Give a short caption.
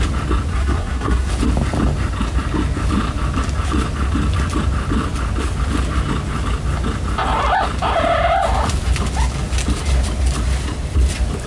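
Newborn kittens nursing: soft, wet suckling and smacking sounds throughout.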